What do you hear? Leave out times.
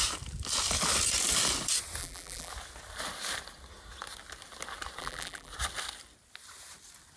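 A shovel digging into sand-and-gravel mix in a bulk bag and tipping it into a wheelbarrow.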